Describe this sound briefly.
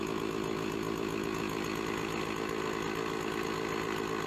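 Stihl 660 two-stroke chainsaw on a Norwood PortaMill chainsaw mill, running.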